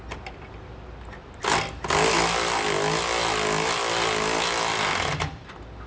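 A power tool driving a 19 mm socket to run down the nut on a trailer shock-absorber bolt. It gives a short blip, then runs steadily for about three seconds with a wavering tone and stops suddenly. A few light metal clicks follow near the end.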